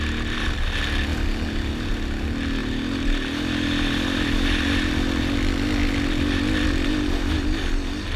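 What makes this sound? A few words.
ATV engine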